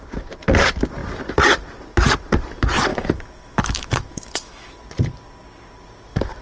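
Shrink-wrapped cardboard trading card boxes handled on a tabletop: a blade scraping across the wrapped top box, then boxes slid, lifted and set down, in a string of short scrapes and knocks with a pause near the end.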